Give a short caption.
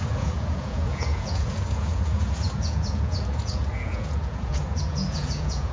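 Small birds chirping.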